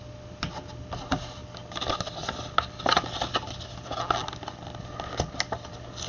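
Foil wrapper of a Donruss football trading-card pack crinkling and rustling in the hands, with faint scattered clicks and scrapes as it is handled, growing busier near the end as the top is pulled open.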